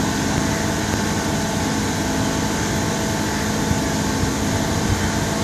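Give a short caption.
Wastewater in an SBR aeration basin churning as air bubbles up through it, over a steady machinery hum.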